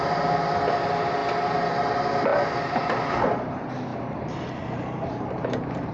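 Petrol pump whining steadily while fuel runs into the motorcycle's tank, then two clunks and the whine stops about three and a half seconds in as the fill ends. After that, a few light clicks as the filler cap is handled.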